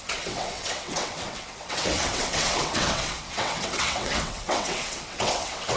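Bare feet thudding and scuffing on foam grappling mats as two wrestlers grip-fight and shift their stance, with irregular thuds, the loudest about halfway through.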